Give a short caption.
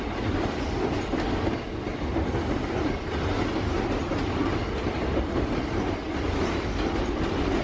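Hanshin 5000-series "Jet Car" commuter train running close past over points and rail joints, its wheels clacking steadily.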